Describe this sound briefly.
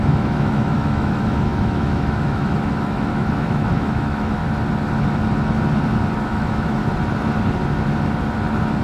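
Bajaj Pulsar NS160's single-cylinder engine running steadily at high revs in top gear, carrying a passenger near its top speed of about 136–139 km/h, with wind rushing over the microphone.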